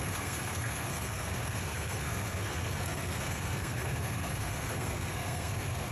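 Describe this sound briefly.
Pasta water poured into a hot sauté pan of searing shrimp, garlic and sofrito.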